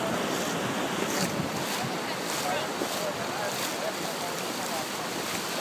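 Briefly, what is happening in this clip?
Shallow ocean surf washing steadily, with wind buffeting the microphone and short sharp hisses of spray here and there.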